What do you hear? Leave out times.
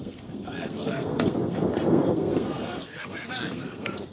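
Voices of players and spectators at a baseball game.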